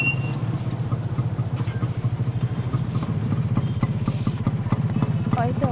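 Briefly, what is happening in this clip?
A motor vehicle's engine running steadily, with a fast, even low pulse.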